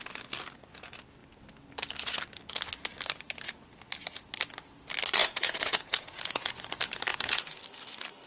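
Clear plastic retail sleeves crinkling in the hands as small brass tags are pulled out of them, in irregular bursts of crackle with the loudest rustle about five seconds in.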